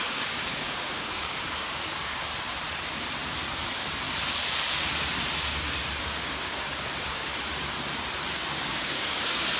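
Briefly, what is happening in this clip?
Steady roadside traffic rush.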